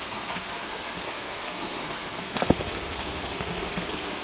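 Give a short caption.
Steady rushing outdoor background noise with a few faint clicks and knocks.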